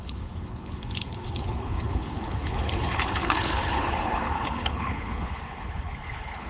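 Gloved hand digging into soft, sticky beeswax cappings in a plastic bucket and lifting a handful out, with scattered light clicks and crinkles over a steady low rumble. A rushing noise swells and fades about three and a half seconds in.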